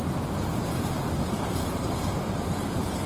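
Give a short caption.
Hopper cars of a long freight train rolling past at steady speed: a continuous rumble of steel wheels on the rails.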